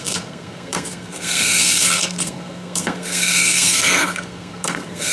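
Steel blade of a Craftool leather splitter rubbed back and forth flat on wet/dry sandpaper over a granite block, being sharpened: about four gritty scraping strokes, each a second or so long, with a sharp click between strokes.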